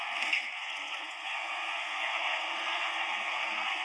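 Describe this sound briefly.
Hydraulic excavator working as it loads logs onto a truck.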